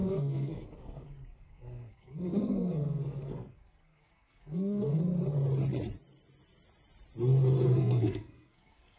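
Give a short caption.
Lions calling in a series of deep roars.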